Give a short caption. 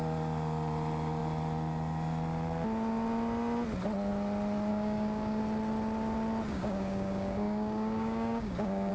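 Suzuki GSX-R 750 inline-four with an aftermarket M4 exhaust, heard from the rider's seat.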